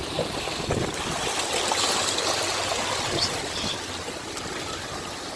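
Water washing and trickling among shoreline rocks, with a low wind rumble on the microphone.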